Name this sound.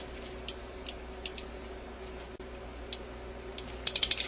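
record player mechanism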